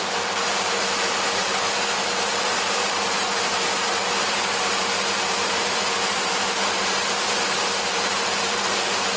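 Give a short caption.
An engine running steadily at constant speed: an even, continuous machine hum that does not change.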